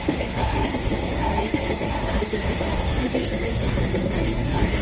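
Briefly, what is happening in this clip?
Freight train's covered goods wagons rushing past at speed, wheels clattering over the rail joints.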